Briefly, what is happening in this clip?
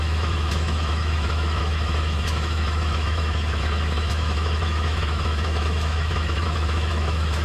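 Truck-mounted borewell drilling rig running steadily, its engine and hydraulic drive giving a continuous deep drone with a strong low hum.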